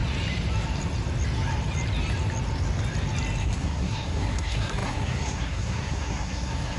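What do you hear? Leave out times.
Outdoor ambience: a low steady rumble with faint, scattered high-pitched chirps.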